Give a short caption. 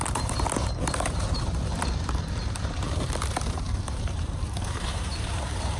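RC scale 6x6 truck's tyres crunching and crackling over frozen snow as it crawls forward, with a steady low hum underneath. The crunches are scattered.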